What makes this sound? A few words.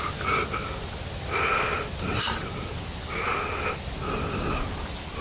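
dog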